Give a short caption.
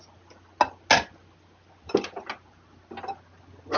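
Dishes and cutlery being handled during washing-up: scattered clinks and knocks.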